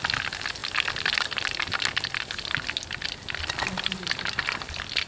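Hot cooking oil in a karahi sizzling with a dense, steady crackle as a batch of fried chicken pieces is lifted out on a wire spider strainer.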